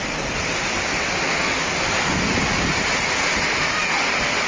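Heavy typhoon rain and wind: a steady, dense rush of downpour beating on trees, roofs and ground.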